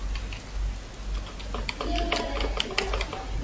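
Keystrokes on a computer keyboard, typing a command, sparse at first and then a quick run of clicks in the second half, over a low steady hum.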